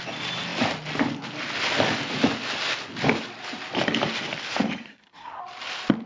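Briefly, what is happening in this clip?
Plastic bag crinkling and rustling as stacked fired-clay diyas (small earthen bowls) are drawn out of it.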